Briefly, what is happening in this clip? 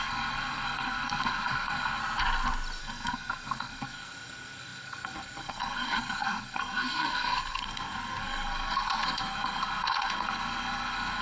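Race car's engine heard from an onboard camera, running as the car slows and settles to idle.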